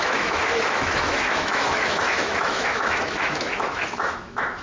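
Theatre audience applauding, the clapping thinning out to a few last claps and dying away near the end.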